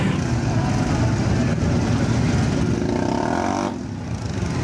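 Loud, steady truck engine noise, with a rising rev about three seconds in, falling quieter about four seconds in.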